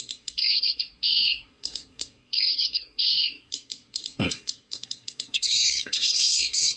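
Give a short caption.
Swiftlet lure-call recording played through two AX65 horn tweeters.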